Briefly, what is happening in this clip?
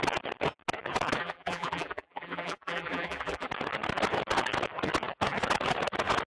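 Wind rushing over the microphone of a camera on a motorcycle moving at road speed, loud and distorted, with the sound cutting out briefly many times.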